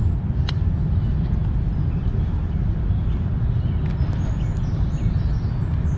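Steady low outdoor rumble, with a few faint, short high chirps scattered through it.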